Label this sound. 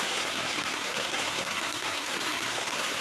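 rain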